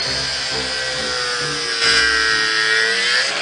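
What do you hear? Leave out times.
Milwaukee cordless angle grinder grinding the edge of a metal skeg fin plate, its motor whining steadily.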